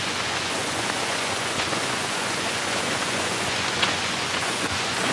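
Steady hiss of an old film soundtrack, with a couple of faint ticks and no other sound.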